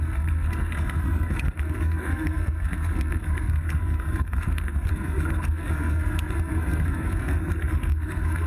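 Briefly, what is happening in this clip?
Steady, loud low rumble of wind buffeting and road vibration picked up by a GoPro Hero 2 in its housing on the seat post of a moving bicycle.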